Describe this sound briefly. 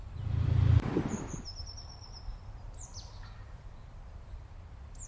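Birds calling in the open.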